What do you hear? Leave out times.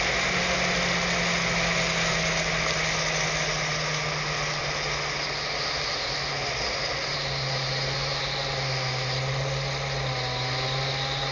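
Suzuki GSX-R750 K5's inline-four engine running at steady cruising revs under heavy wind rush over the microphone.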